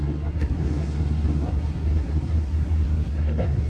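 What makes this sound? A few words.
vehicle engine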